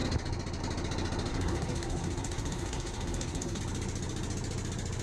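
Small wooden fishing boat's engine running steadily while under way.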